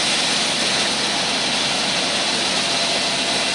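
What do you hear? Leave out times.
A circular sawmill is running under power from an International UD18 engine, with the blade sawing boards off a log. It makes a loud, steady mechanical noise.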